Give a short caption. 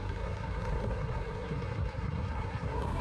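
Tractor diesel engine pulling a fully loaded trolley.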